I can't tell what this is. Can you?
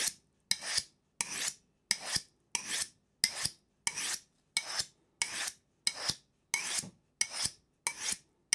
Sound effects > Objects / House appliances
Sharpening a knife with a musat 1
Sharpening a knife with a musat. Recorded in a real kitchen on Tascam Portacapture X8. Please write in the comments where you plan to use this sound. I think this sample deserves five stars in the rating ;-)
ceramics, tool